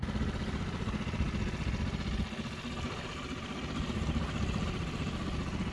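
Small boat's outboard motor running steadily under way, with wind and water rushing past; the whole sound jumps louder a fraction of a second in.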